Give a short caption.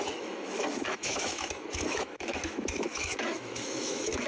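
Packaging and plastic containers being handled and set onto freezer shelves: a busy run of clacks, knocks and crinkles as tubs and snack packs are stacked in.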